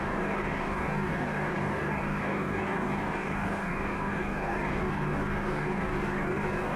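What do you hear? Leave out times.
Electric inflation blower running steadily to keep an inflatable water slide up: a constant rush of air with an even motor hum.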